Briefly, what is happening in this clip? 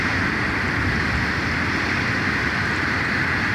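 Steady outdoor ambience from the nest camera's microphone: an even, wind-like hiss over a low rumble.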